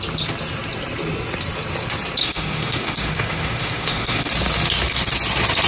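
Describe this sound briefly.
Batter-coated sandwich pakoras deep-frying in hot oil.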